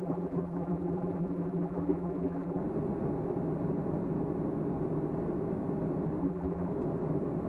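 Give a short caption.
Steady low drone inside the cabin of a Boeing 757-200 in flight, heard at a window seat: engine and airflow noise that holds an even pitch and level.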